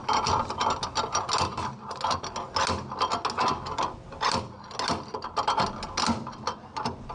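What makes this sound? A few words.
metal striking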